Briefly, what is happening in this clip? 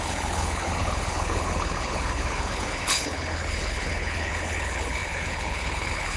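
GWR diesel passenger trains passing on the line: a steady rumble of engines and wheels on the rails.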